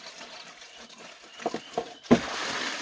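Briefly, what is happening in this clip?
Water trickling and splashing, with scattered knocks and clatters.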